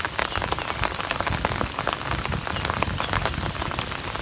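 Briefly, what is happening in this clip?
Steady rain falling on a flooded, muddy rice field, a dense patter of small drops with an occasional sharper tick.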